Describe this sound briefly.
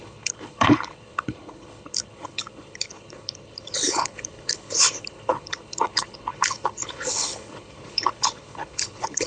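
Close-miked chewing and biting of chewy, glazed fried meat: a steady run of wet mouth clicks and smacks.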